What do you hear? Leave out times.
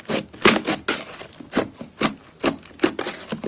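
Hands poking, pressing and stretching slime: a dense run of small sticky pops and crackles.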